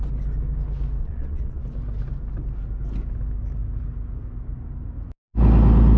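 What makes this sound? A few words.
boat engine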